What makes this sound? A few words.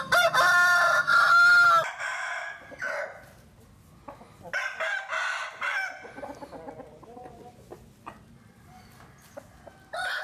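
rooster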